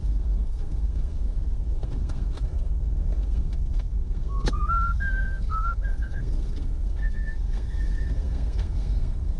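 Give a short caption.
Steady low rumble of a Toyota 4Runner V8 driving on a trail, with a few faint knocks.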